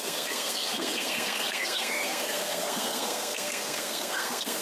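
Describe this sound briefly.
Small songbirds chirping and singing rapid trills over a steady outdoor hiss.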